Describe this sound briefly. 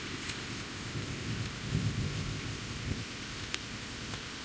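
Wood campfire burning: sharp crackles and pops from the burning wood, scattered irregularly over a steady low rumble.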